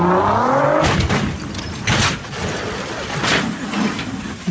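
A car engine revving hard, its pitch climbing through the first second, followed by three short, loud bursts of noise about a second apart.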